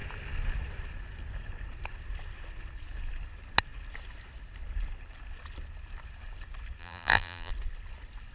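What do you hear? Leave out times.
A kayak being paddled on a river: water splashing and sloshing with each paddle stroke over a low wind rumble, with three sharp clicks spread through.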